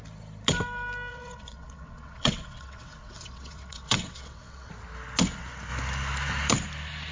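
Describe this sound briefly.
Axe chopping a dry, dead tree stump.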